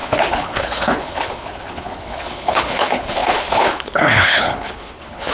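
Cardboard packaging being handled: scattered taps, scrapes and rustles as a white cardboard tray is pulled and folded open, with a louder rustle about four seconds in.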